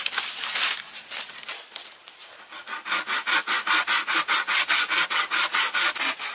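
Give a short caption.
Folding pruning saw cutting through a wooden branch in quick, steady back-and-forth strokes, with two short pauses between runs of strokes.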